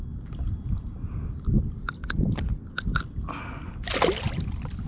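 Water sloshing against a kayak, with a few sharp clicks around the middle and a short splashy burst about four seconds in, over a low rumble of wind on the microphone.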